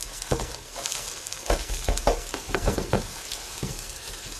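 Egg omelette sizzling in oil in a non-stick frying pan, with a string of short taps and scrapes as a spatula cuts down through the egg against the pan base.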